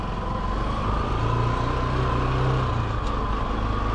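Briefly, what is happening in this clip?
Motorcycle engine running under way, with road and wind noise.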